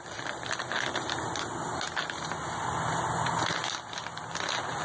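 A small paper parts packet crinkles and rustles in the hands as a new tractor thermostat is worked out of it, with scattered light clicks and ticks.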